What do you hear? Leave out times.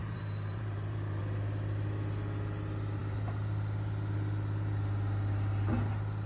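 125B hydraulic excavator's diesel engine running steadily with a low hum as the machine digs and swings its bucket.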